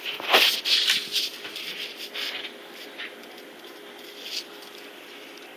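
Rustling and scraping from a handheld camera being moved, bunched in the first few seconds, then a faint steady hum with a single short scrape about four and a half seconds in.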